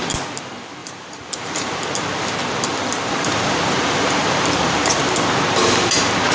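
A steel spoon stirring flour and water into a batter in a metal bowl: a soft steady stirring noise from about a second in, with a few light clinks of the spoon against the bowl.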